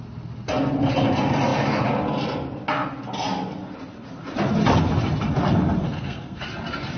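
Vehicle engine running, then loud crunching and banging starting about half a second in, surging again about four and a half seconds in before tapering off.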